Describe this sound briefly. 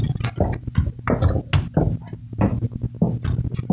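Irregular light clicks and knocks of household things being handled, over a steady low hum.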